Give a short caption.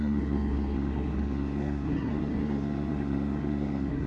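Can-Am Maverick X3 side-by-side's engine under throttle.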